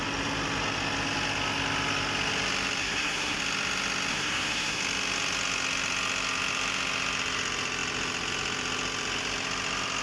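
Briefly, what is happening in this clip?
Fiat 480 tractor's three-cylinder diesel engine running steadily, driving a wheat thresher.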